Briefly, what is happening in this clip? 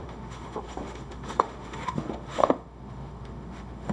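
Cardboard box being opened and a variable frequency drive unpacked from its cardboard end caps and plastic bag: cardboard rubbing and scraping, plastic crinkling and scattered sharp knocks of packing and unit on the bench.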